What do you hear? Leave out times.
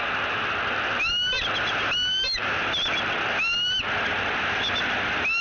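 Bald eagles calling.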